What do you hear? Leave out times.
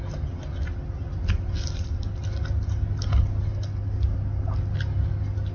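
Close-up eating sounds: chewing, with wet squishing and small clicks as rice and fish are picked up and mixed by hand. A steady low hum runs underneath.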